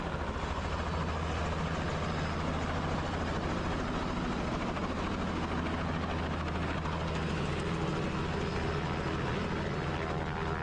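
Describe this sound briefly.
Helicopter coming in to land, its rotor beat and engine noise loud and continuous.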